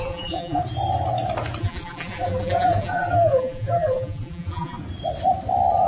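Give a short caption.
Spotted dove cooing: several repeated low coo phrases, one after another.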